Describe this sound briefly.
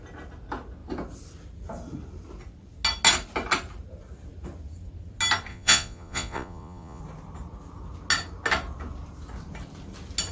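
Steel wrench clinking on the crankshaft bearing cap nuts and cast-iron crankcase of a 3 hp International Harvester Type M engine as the nuts are worked by hand: scattered sharp metallic clinks, several in quick pairs and clusters.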